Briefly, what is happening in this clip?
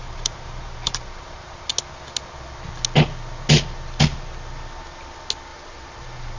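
Computer mouse button clicking over and over, many clicks in quick press-and-release pairs, while cells of an on-screen grid are deselected.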